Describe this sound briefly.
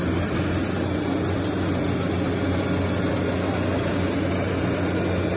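Crawler rice combine harvester's engine running steadily while the machine cuts rice, a constant loud drone with an even low hum.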